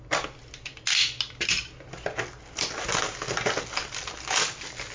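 Plastic shrink wrap being pulled off a small cardboard trading card box, crinkling in irregular crackles, loudest in a sudden burst about a second in.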